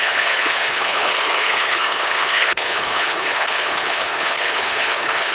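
Corded electric hedge trimmer running steadily, its blades cutting through an evergreen hedge, with a momentary break about two and a half seconds in.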